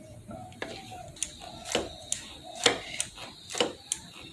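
Front brake lever on a motorcycle's Nissin master cylinder being pumped to bleed the brakes: a steady run of sharp clicks, about one pair a second, as the lever is squeezed and let go.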